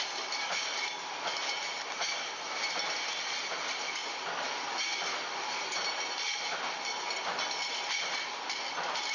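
Lug cap production line machinery and conveyor running with a steady mechanical clatter and some clinking of metal caps. It cuts off suddenly near the end.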